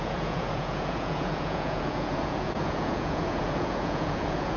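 Large car ferry's machinery and ventilation heard on the open deck: a steady rushing noise with a low hum underneath, unchanging throughout.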